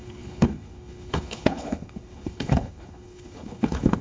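Knocks and thumps of a deck boat's under-seat storage lid being handled and shut, about half a dozen spread over a few seconds, with a faint steady hum underneath.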